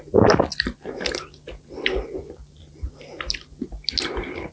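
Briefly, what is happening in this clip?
Close-miked biting and chewing of a stuffed bell pepper (dolma), with wet mouth clicks and smacks as the soft pepper and its filling are eaten. A faint steady low hum runs underneath.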